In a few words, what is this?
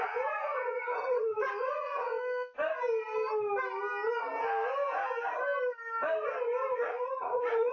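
dog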